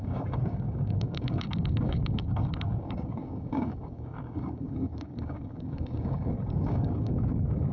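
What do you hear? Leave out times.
Alpine coaster sled running down its steel tube track: a steady rumble of the wheels on the rails, with wind on the microphone.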